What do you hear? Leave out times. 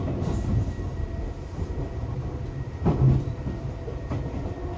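Seibu 2000 series electric train running, heard from inside a passenger car: a steady low rumble with a few heavy thumps of the wheels over rail joints.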